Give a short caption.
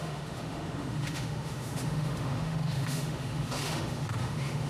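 A steady low engine hum, with a few scattered sharp knocks.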